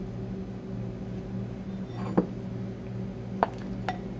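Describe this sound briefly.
A spoon clinking and tapping against a glass bowl as a cooked chicken breast is set into it: a few scattered light clinks.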